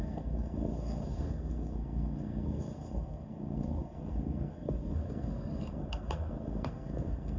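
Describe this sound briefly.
Kitten purring steadily in a low, pulsing rumble.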